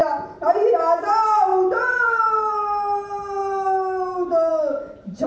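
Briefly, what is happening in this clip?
A woman singing solo into a microphone.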